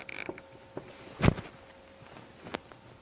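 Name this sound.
zip tie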